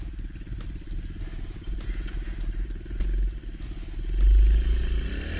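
Kawasaki KLX110 dirt bike's small air-cooled four-stroke single-cylinder engine running at low speed, its note rising as it revs up near the end.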